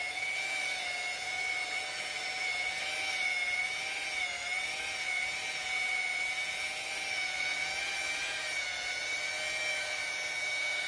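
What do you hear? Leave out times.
Electric polisher with a foam pad running against a plastic headlight lens, a steady whine that wavers slightly as the pad is pressed and moved.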